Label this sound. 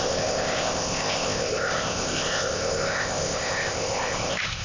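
butane torch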